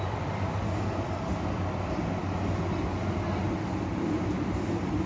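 MTR M-Train electric multiple unit running, heard from inside the passenger car: a steady rumble of wheels on rail with a low motor hum.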